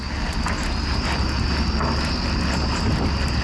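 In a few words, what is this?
motor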